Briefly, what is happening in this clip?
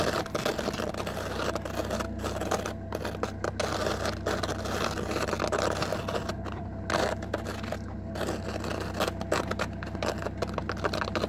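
Brown leather knee-high boots repeatedly scraping and rubbing against a car trunk's floor, an irregular, continuous scuffing, with a low steady hum underneath.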